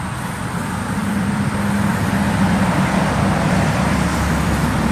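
Honeybees buzzing at the hive entrance, a steady low hum that comes in about a second in, over a background rush that slowly swells.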